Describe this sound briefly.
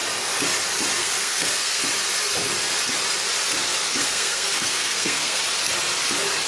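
Brighton Terrier steam tank engine hissing steam loudly.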